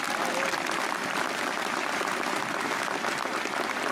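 Large crowd applauding: many hands clapping in a dense, steady patter.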